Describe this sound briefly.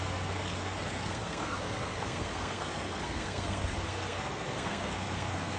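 Mountain stream water flowing steadily over rocks, a continuous even rush of running water.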